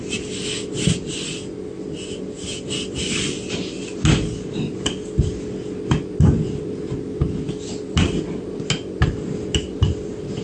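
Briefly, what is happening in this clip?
Wooden rolling pin rolling pie dough on a floured countertop: soft swishing strokes with a few sharp knocks, over a steady low hum.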